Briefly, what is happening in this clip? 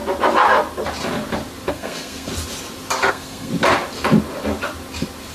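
Plastic magnetic drawing board in use.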